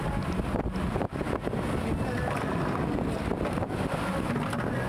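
Wind buffeting the microphone over the steady low rumble of a boat on open water.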